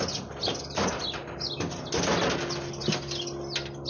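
A small Kobalt toolbox being handled and set into a bracket on a work truck, knocking several times: sharp knocks about a second in, a cluster around two seconds in and another near three seconds. Birds chirp throughout over a steady low hum.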